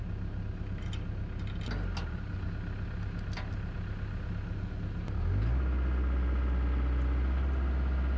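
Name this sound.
impact wrench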